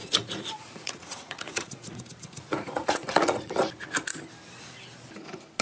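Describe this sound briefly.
Hand tools and small metal parts clicking and clinking irregularly as a motorcycle engine is taken apart.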